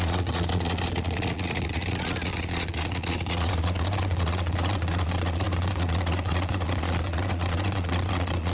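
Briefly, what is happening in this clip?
V8 drag-car engine running.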